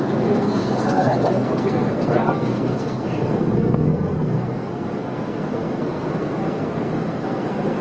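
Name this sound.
ferry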